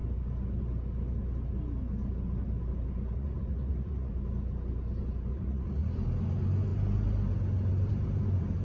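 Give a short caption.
Interior of a London bus on the move: the diesel engine's steady low drone with road noise.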